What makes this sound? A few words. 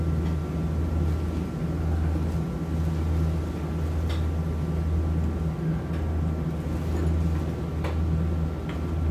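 machine hum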